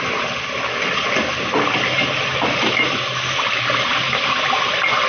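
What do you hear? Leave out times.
Spiced onion-tomato masala paste sizzling and bubbling steadily in hot oil in an aluminium pot, with scattered light clicks of a steel ladle stirring it.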